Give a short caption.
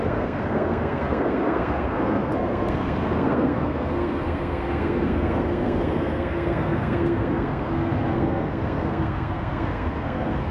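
Airliner jet engines running at taxi power, heard through steady wind noise on the microphone.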